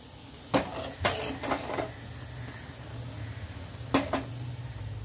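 Metal ladle knocking and scraping against a metal pot while stirring thick boiled milk: a quick run of clinks about a second in and two more near the end, over a low steady hum.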